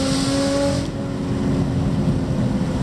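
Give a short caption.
Lotus Evora's V6 with a Carpristo aftermarket exhaust, heard from inside the cabin under way.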